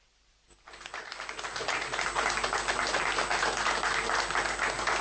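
An audience applauding: clapping starts about half a second in and quickly swells to a steady round of applause.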